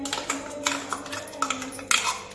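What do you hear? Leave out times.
A steel spoon scraping and tapping against a steel mixer-grinder jar and bowl while thick ground spinach paste is scooped out.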